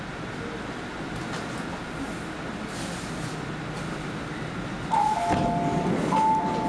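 MTR C-Train electric multiple unit running steadily into a station and coming to a stop. About four and a half seconds in, the train's door chime sounds twice, two tones together, as the doors open and the louder platform noise comes in.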